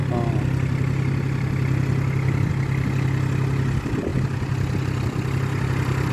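New Holland 4710 tractor's diesel engine running steadily under load as it pulls a rotary tiller through a flooded paddy field, puddling it. The engine hum stays at an even pitch and level throughout.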